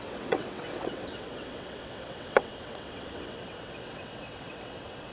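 Small birds chirping over a steady hiss: a few quick high chirps, then a slow run of short notes falling in pitch. Two sharp clicks cut in about two seconds apart; the second is the loudest sound.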